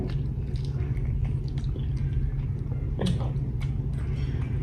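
A person chewing and biting seafood, with scattered small clicks and one sharper click about three seconds in.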